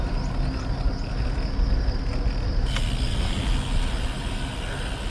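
Steady low rumble of wind buffeting the microphone of a bicycle-mounted action camera during a slow uphill ride. A higher hiss comes in suddenly about two and a half seconds in.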